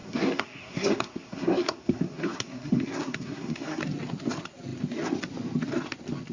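Thick jackfruit pulp cooking in a large metal pot, giving irregular low plops and squelches as the heavy paste is stirred and heats. Scattered sharp crackles come from the wood fire beneath.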